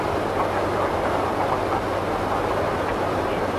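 Steady rush of airflow and engine noise on the flight deck of a Boeing 747-400ERF climbing after take-off, with a low steady hum underneath.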